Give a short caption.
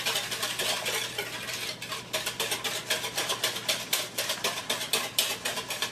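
Wire whisk beating milk and sugar in a mixing bowl: quick, rhythmic strokes against the bowl, stirring the sugar into the milk.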